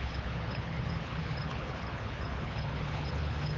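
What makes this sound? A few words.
diesel locomotive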